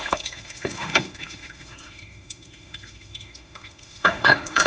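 Engine coolant dripping into a baking sheet: scattered drops, then a quick run of louder drips about four seconds in.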